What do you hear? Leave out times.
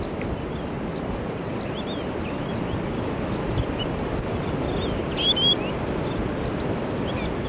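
Heavy surf breaking steadily on a reef.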